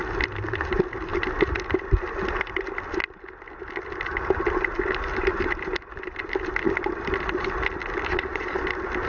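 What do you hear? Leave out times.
Underwater sound picked up by the camera.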